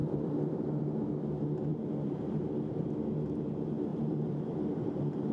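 Saab 2000 Rolls-Royce AE 2100 turboprop engine and six-bladed propeller running, a loud, steady, even drone heard from inside the cabin beside the engine.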